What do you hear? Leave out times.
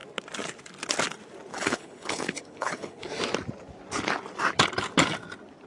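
Irregular crunching and crackling of boots moving on snow-crusted lake ice, with clothing rubbing close against the microphone.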